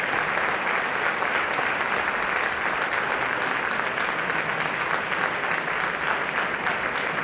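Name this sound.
audience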